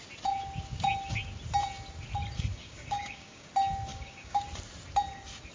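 A small metal livestock bell clinking at an uneven pace as the animal walks, about ten short strikes on the same note, each ringing briefly.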